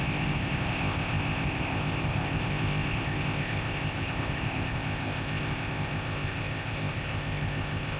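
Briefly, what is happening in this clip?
Steady mechanical hum that does not change.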